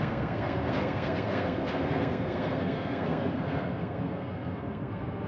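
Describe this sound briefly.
Boeing 737-800's twin CFM56-7B turbofans at climb power as the jet climbs out after takeoff and passes overhead.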